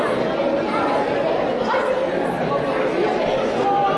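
Congregation chatter in a large hall: many people talking at once, voices overlapping and indistinct.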